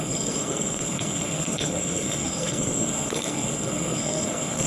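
A cricket trilling steadily in the background, with three short, light clicks as small screws and the plastic switch board are handled.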